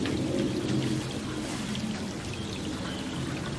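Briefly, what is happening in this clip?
Steady rain falling.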